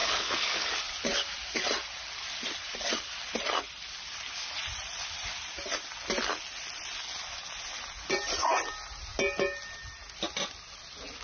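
Onions, tomatoes and ground spice pastes sizzling in oil in an aluminium kadai as the masala is fried down, stirred with a spatula. A steady sizzle runs under irregular scrapes and knocks of the spatula against the pan, the loudest a few sharp knocks about eight to nine seconds in, one ringing briefly.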